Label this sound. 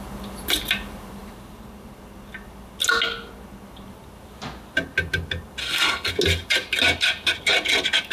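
pouring liquid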